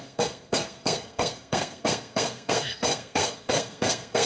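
A hammer striking steadily through a foam kneeling pad onto carriage bolts, about three even blows a second, tapping the bolts of a D-ring tie-down plate down into a wooden trailer deck.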